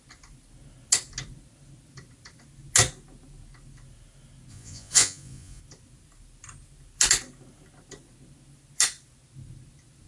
Sound effects > Other mechanisms, engines, machines
MECHSwtch-Samsung Galaxy Smartphone Lamp Switch, Click On, Off Nicholas Judy TDC
A lamp switch clicking on and off.
switch, Phone-recording, lamp, click, off, foley